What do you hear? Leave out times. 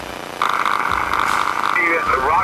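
Steady drone of the Beechcraft Bonanza's piston engine heard in the cockpit.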